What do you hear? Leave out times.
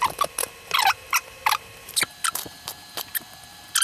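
Gloved hands lifting crispy fried chicken pieces out of a paper-lined cardboard box and setting them down: a string of short crinkles and crackles from the paper and the crust, with quiet gaps between them.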